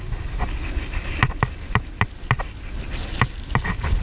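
Bicycle rattling over rough, cracked pavement: sharp, irregular knocks and clanks, sometimes two or three within a second, over a low rumble of tyres and wind.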